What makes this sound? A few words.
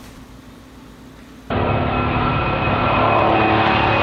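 aircraft engine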